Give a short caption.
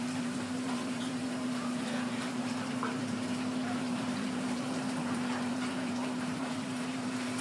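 Korean fish cakes deep-frying in a large commercial fryer: the hot oil bubbles and sizzles steadily over a steady low hum, with a few faint ticks of the metal tongs.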